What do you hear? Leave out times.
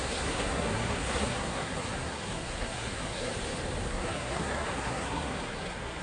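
Rough-sea surf.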